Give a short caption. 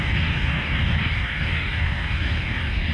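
ALLTRACK AT-50HD tracked carrier running through snow: a steady low engine note under the noise of its tracks, with some wind on the microphone.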